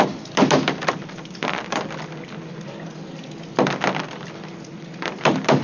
Santo Estêvão, Portugal - rain on plastic rooftop
rain drops in plastic rooftop, recorder zoom H4n, internals XY 90º
Lisbon, Portugal, 18 January 2014, ~03:00